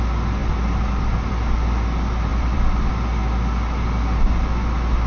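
Steady low machine hum with an even hiss.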